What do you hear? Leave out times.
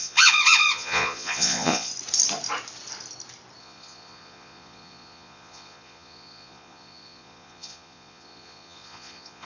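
Two dogs playing rough, making dog play noises in bouts.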